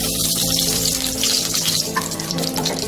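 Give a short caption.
Hot mustard oil sizzling in a kadai as a fried hilsa fish head is lifted out with a spatula.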